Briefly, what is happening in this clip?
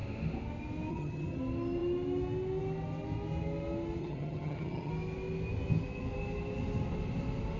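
Keio Line electric train heard from inside the passenger car, accelerating: the traction motor whine, several tones together, rises steadily in pitch over the rumble of the wheels on the rails.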